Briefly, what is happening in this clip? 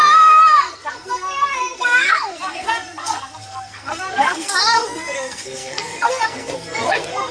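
Several young children chattering and calling out together.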